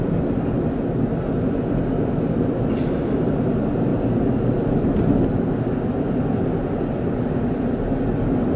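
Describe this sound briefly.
A moving car heard from inside its cabin: a steady low drone of engine and road noise while driving.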